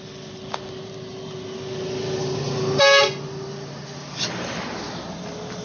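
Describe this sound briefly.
Intercity coach bus approaching and passing close by, its engine growing steadily louder.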